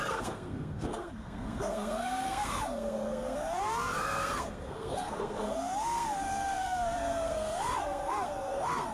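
5-inch FPV freestyle quadcopter's brushless motors whining, the pitch swooping up and down as the throttle is worked, with a run of quick throttle blips about seven and a half seconds in.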